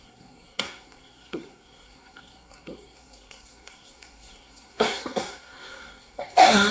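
One sharp snap about half a second in and a couple of faint taps, then two short breathy bursts, cough-like, near the end; the second is the loudest.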